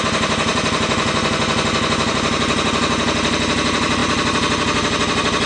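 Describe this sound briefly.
A few knocks.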